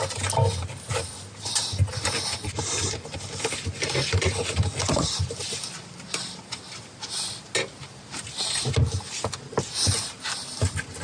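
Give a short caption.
Hands working on an old rubber bicycle saddle on a paper-towelled workbench: soft rubbing and rustling with scattered small knocks and taps as the saddle and its metal springs are lifted and set down.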